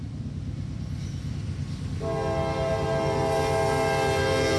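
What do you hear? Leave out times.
Diesel freight locomotive's chord air horn sounding six blasts, the last one long, as the train approaches. A steady low rumble of rail cars rolling past runs underneath.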